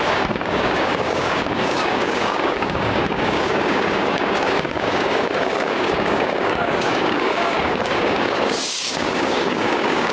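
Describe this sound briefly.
Many fireworks going off at once.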